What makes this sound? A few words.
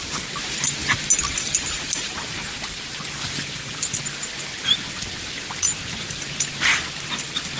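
dog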